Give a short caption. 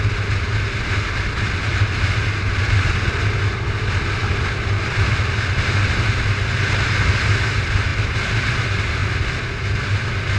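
Motorcycle engine running at a steady cruise, with wind and road noise rushing over the on-board microphone: a steady low drone and hiss, with a faint tone slowly rising in pitch.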